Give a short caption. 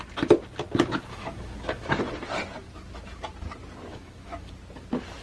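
Cardboard box being opened by hand.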